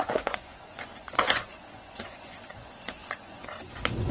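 Cardboard box scraping and rustling as a cat moves and paws inside it at a dangled teaser toy: scattered short clicks and scrapes, then a low thud near the end as the cat rises in the box.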